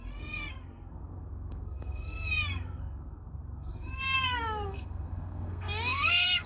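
Domestic cat meowing four times, each call rising and then falling in pitch, the last one the loudest, over a faint low hum.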